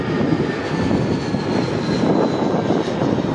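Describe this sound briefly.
Airbus A320 jet airliner on final approach with landing gear down, its engines making a steady rumble.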